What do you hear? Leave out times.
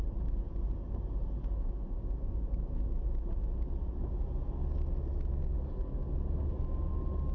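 Car running along a paved road, heard from inside the cabin: a steady low rumble of engine and tyre noise with a faint steady whine.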